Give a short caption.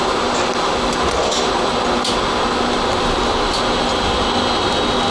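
Interior of an old high-floor tram on the move: a steady running hum with scattered clunks and rattles of the car body.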